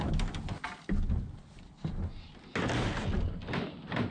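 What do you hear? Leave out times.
Water poured from a cup splashing onto and running down a clear corrugated plastic roof panel.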